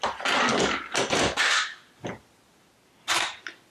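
Makeup items being handled on a desk: a run of clattering knocks and rustles for about two seconds, then a single click and one more short clatter.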